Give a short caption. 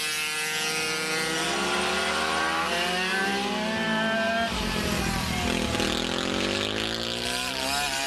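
Several racing motorcycle engines running together on a circuit, revving up and down so that their overlapping notes rise and fall as the bikes come through the corners and pass.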